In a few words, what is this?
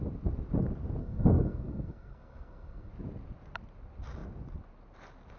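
dry leaves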